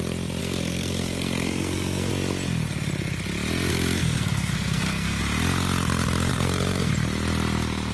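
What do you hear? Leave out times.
Kawasaki KFX90 quad with a 125cc big bore kit, its single-cylinder four-stroke engine running under a rider.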